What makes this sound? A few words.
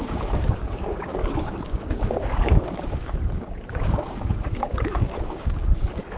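kayak paddle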